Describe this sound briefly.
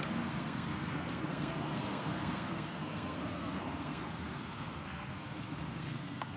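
Steady outdoor background noise: a low rumble with a high, slowly wavering hiss on top.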